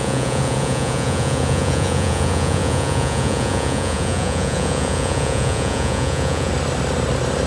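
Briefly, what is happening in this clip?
Bomag BM 2000/60 cold planer milling off the asphalt road surface: the loud, steady din of its diesel engine and cutting drum, with a thin high whine running over it.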